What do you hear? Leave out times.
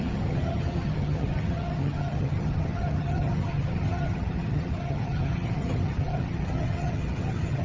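Bus terminal ambience: a steady low rumble of idling bus engines and traffic under the chatter of people waiting nearby.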